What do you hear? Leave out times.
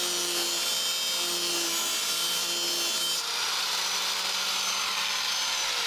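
Small handheld grinder running at full speed, its disc cutting a screwdriver slot into a seized steel screw head on a mower deck. The whine dips while it bites.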